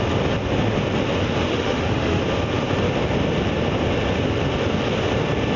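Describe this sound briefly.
RC float plane's motor and propeller heard from on board, briefly revved up and down while taxiing on the water.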